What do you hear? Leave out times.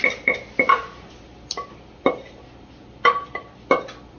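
A metal spoon scraping and clinking against a dish in irregular taps, with two heavier knocks, as pudding is spooned out and spread.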